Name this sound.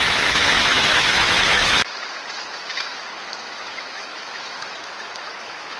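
creek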